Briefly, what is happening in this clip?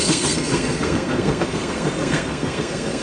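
Queensland Railways C17-class 4-8-0 steam locomotive working a train up a curve, its exhaust beats growing louder as it approaches.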